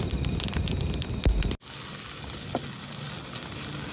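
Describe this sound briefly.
Campfire of dry twigs and thin branches burning with dense, irregular crackling and popping, including one loud pop.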